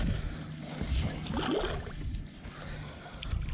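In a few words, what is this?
fish splash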